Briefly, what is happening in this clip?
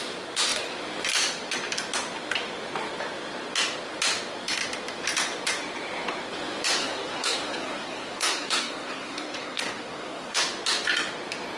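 Torque wrench ratcheting in short runs of sharp clicks as the connecting rod nuts are tightened down to 40 foot-pounds.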